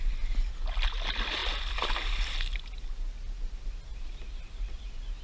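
Kayak paddle working the water: a splashing, trickling swish begins about half a second in and lasts around two seconds, over a low steady rumble.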